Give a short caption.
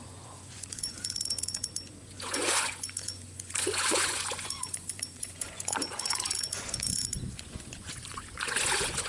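Water splashing repeatedly as a hooked tilapia thrashes at the surface beside the boat.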